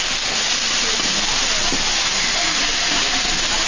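Thick beef skirt steak frying on a hot cooking surface, a steady sizzling hiss.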